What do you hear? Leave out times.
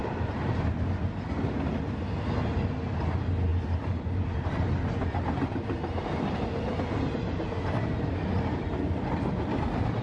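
Double-stack intermodal freight train rolling past at speed: a steady rumble of the wheels on the rails with repeated clicking and a steady hum.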